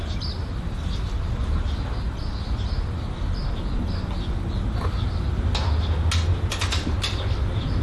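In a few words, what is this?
air rifle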